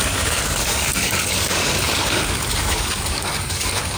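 Wet nylon cast net with small fish in it rustling and dripping as it is lifted out of shallow water, with many small irregular taps and splashes, busiest in the first two to three seconds. Footsteps squelching through wet grass and mud follow.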